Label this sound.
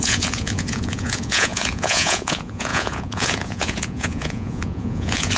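card pack wrapper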